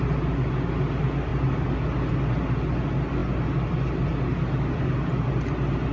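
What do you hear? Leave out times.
Steady low hum and hiss of an air conditioner running in the room, unchanging throughout.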